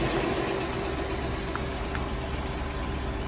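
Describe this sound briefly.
Feed-pellet conveying machinery running with a steady engine-like drone and hum.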